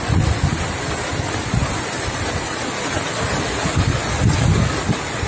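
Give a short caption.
Steady hiss of rain falling, with gusts of wind buffeting the microphone in irregular low thumps.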